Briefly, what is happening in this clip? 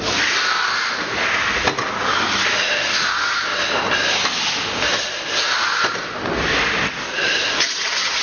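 Running machinery on a lotion-pump assembly line.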